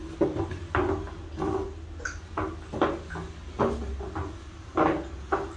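A small plastic chair being pushed across a tiled floor, its legs scraping and knocking against the tiles in a string of irregular clacks.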